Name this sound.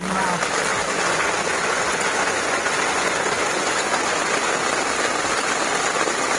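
rain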